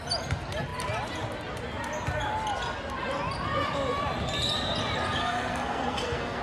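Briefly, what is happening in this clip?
Basketball being dribbled on a hardwood court in a large gym, with sneakers squeaking now and then as players run and cut, over the voices of players and spectators.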